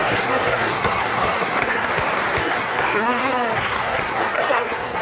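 Studio audience applauding steadily, with a few voices heard over the clapping.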